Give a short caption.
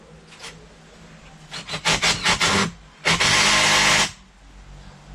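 Cordless drill driving a screw into a timber roof rafter.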